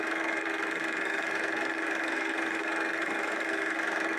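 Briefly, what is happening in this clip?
Super 8 film projector running: a steady mechanical whirr with a constant hum, unchanging throughout.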